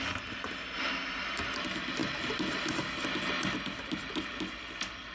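Shortwave receiver hissing with static and scattered crackling clicks while its band selector is switched to shortwave and the dial is tuned across the 40-meter band.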